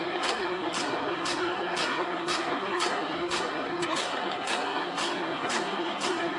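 Boring mill fly cutter facing a cast iron drill press table: the single cutting tool bites the iron about twice a second, once per turn, as a regular ticking over the steady hum of the machine's drive.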